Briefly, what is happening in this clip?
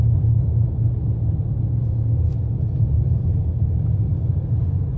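Steady low rumble of a car's engine and tyres on the road, heard from inside the moving car.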